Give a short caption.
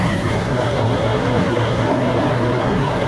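Engine idling steadily, with a few short, higher sounds over it. After a sudden cut comes a louder, steady low engine drone, heard from inside the cab of a vehicle driving along a dirt road.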